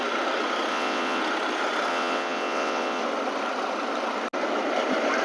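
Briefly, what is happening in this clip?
Steady riding noise of a Yamaha R15M V4 motorcycle under way: its single-cylinder engine and the rush of wind and road, picked up by a rider-worn wireless mic.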